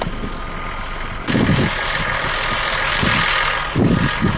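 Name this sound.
tractor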